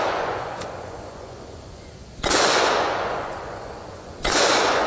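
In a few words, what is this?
pistol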